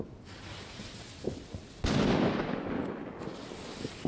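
A firecracker going off with one sharp, loud bang about halfway through, its echo trailing away over about a second. A hiss leads up to the bang, and faint pops of other firecrackers sound before it.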